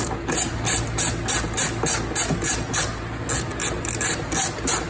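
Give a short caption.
Quarter-inch drive ratchet with a deep 10 mm socket clicking as it backs off a wiper motor mounting nut. A few light clicks come first.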